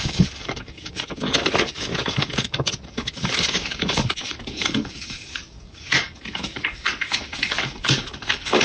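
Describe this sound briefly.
Stiff white wrapping paper crinkling and rustling as fingers pick at and peel off the red seal holding the wrapping closed. Many small irregular clicks and scratches.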